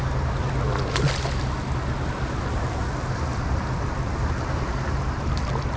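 Steady rushing of river water flowing over rocks, close to the microphone, with a brief faint sound about a second in.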